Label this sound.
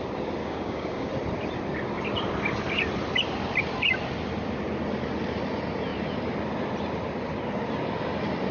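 vehicle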